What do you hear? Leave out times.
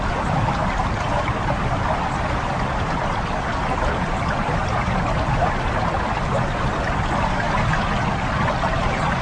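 Calm lapping water, an even, unbroken wash of sound that holds steady throughout.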